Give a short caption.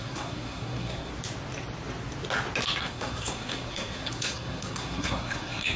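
Snow crab legs being eaten close to the microphone: scattered wet mouth clicks and slurps as the meat is sucked from the shells.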